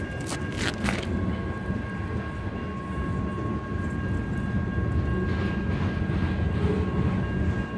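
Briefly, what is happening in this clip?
Freight cars of a mixed freight train rolling through a grade crossing.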